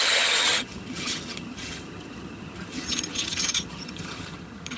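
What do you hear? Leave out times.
Workshop work on metal.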